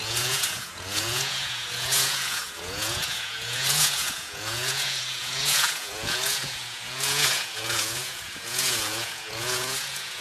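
Stihl brushcutter engines running under load while cutting brush. The revs rise and fall over and over, about once a second, as the heads swing through the growth. Short crackly bursts come from the cutting heads striking the vegetation.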